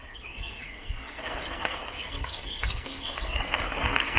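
Birds chirping faintly amid outdoor ambience, with a dense rustling crackle that grows louder near the end.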